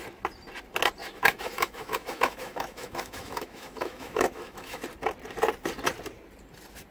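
Scissors cutting through cardboard: a run of irregular crunching snips, about two or three a second, stopping near the end.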